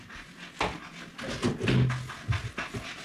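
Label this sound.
cordless drill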